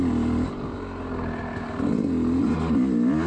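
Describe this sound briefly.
Yamaha YZ250 two-stroke dirt bike engine revving up and falling off over and over in short throttle bursts.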